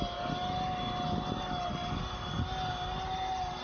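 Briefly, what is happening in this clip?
Flite Ultra eFoil's electric motor and propeller whining at a steady high pitch that wavers slightly as the rider turns.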